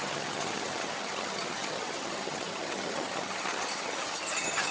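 Hail and heavy rain falling steadily, an even hiss. About four and a half seconds in, a wind chime starts ringing with clear high tones.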